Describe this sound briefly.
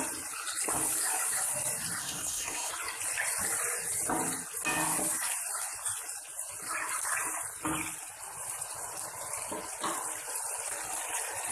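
A spatula stirring and scraping yogurt through a sizzling tomato masala in a nonstick kadai, with frequent light clicks of the spatula against the pan over a steady frying hiss and one louder knock late on. The yogurt is kept moving on the heat so that it does not split.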